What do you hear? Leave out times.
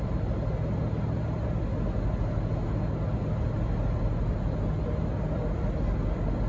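V/Line N class diesel-electric locomotive idling at a standstill: a steady low engine drone that holds the same pitch and level throughout.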